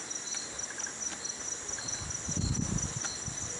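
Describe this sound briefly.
Crickets calling.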